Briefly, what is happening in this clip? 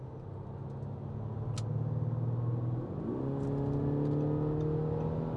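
Audi A6 3.0 TDI V6 diesel accelerating in comfort mode, its engine note boosted by the sound actuator.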